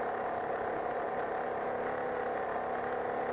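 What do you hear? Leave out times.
Open-wheel racing car's engine running hard on track, its note climbing steadily under acceleration.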